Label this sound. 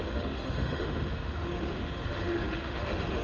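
freight train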